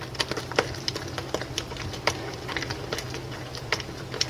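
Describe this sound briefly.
Silicone spatula stirring and scraping thick soft shave soap paste in a plastic bowl: a run of irregular small clicks, taps and scrapes.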